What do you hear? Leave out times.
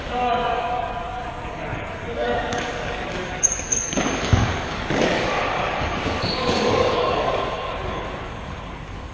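Indoor five-a-side football on a wooden sports-hall floor: the ball being kicked and thudding off the floor and boards again and again, with players shouting to each other, all echoing around the hall.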